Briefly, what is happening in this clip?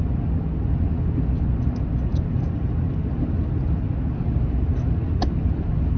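Steady low road and engine noise inside a car's cabin while driving at highway speed.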